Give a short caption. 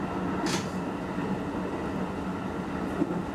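Aonami Line electric commuter train running at speed, heard from behind the driver's cab: a steady rumble of wheels on rail with a faint steady whine and a few sharp clicks.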